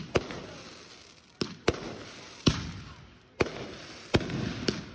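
Fireworks going off: about eight sharp bangs in five seconds, several in quick pairs, each followed by a rumble that fades away.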